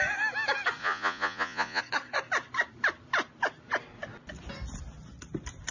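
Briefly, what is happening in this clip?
An animal's drawn-out, wavering high cry.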